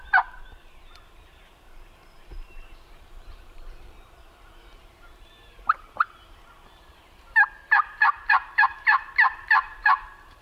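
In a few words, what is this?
turkey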